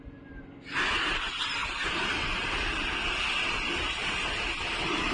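Compressed air hissing from a blow gun: a loud, steady hiss that starts suddenly about a second in.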